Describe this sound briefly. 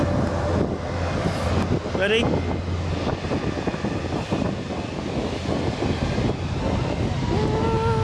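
Airbus A380 jet engines running on the runway with a steady rumble and rush, mixed with crowd chatter.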